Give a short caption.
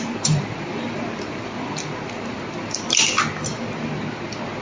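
A hen's egg cracked over a stainless steel pot.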